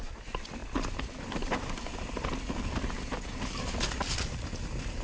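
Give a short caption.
Wind rumbling on a helmet-camera microphone during a fast mountain bike descent, mixed with the bike rattling and its tyres clattering over loose rocks and roots in many short knocks.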